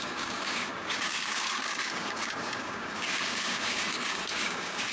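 Paper napkin and fast-food sandwich wrapper rustling and crinkling as they are handled, with many small crackles.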